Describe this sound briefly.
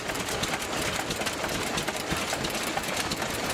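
Several vintage hopper-cooled stationary engines running together, their firing beats overlapping into a steady, dense rhythm.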